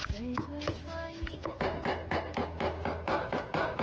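A wooden pounding stick mashing steamed sweet potato and sugar in an enamel basin, a run of strokes that settles into about four a second in the second half.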